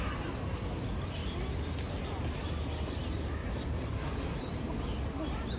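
Small birds chirping over and over in short, high calls, over a steady low outdoor hum and faint murmur of voices.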